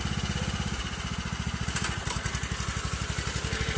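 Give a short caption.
Kubota walk-behind rice transplanter's small engine running with a fast, even chugging beat.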